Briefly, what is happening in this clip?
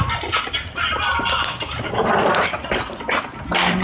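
People talking indistinctly.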